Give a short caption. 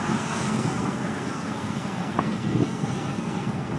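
2004 Corvette Le Mans Commemorative Edition's V8 engine with tyre and wind noise, heard from inside the cabin while driving. The sound is steady and slowly gets quieter.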